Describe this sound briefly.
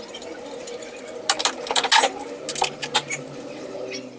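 A hacksaw blade cutting through a thick steel part clamped in a bench vise. A few light metal clicks and knocks come first.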